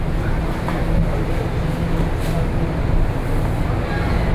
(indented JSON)
{
  "title": "Qingtan Rd., Luodong Township - the traditional market",
  "date": "2013-11-07 09:15:00",
  "description": "Rainy Day, The traffic sounds, Walking through the traditional market, From the indoor to the outdoor market markett, Zoom H4n+ Soundman OKM II",
  "latitude": "24.67",
  "longitude": "121.77",
  "altitude": "15",
  "timezone": "Asia/Taipei"
}